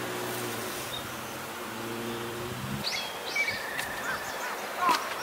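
A steady low hum that stops abruptly about three seconds in, followed by birds chirping several times in short, curved calls.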